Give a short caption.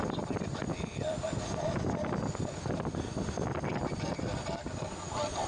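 Air rushing past a glider's cockpit in flight, a loud steady rush of wind.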